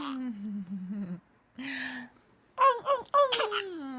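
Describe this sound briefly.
A four-month-old baby babbling in long squealing calls that slide down in pitch.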